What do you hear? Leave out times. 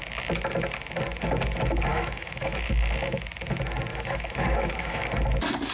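Thin origami paper being folded and creased by hand: irregular soft rustles and crinkles, with several dull low bumps as the paper is pressed against the table.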